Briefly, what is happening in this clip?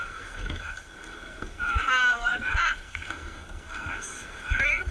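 Rowing shell under way.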